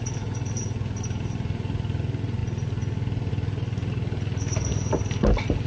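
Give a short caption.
Small boat engine running steadily with a low hum. A few sharp knocks sound over it.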